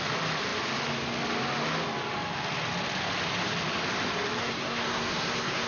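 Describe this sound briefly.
Demolition derby cars' engines running and revving, overlapping one another, under a steady wash of crowd noise and background voices.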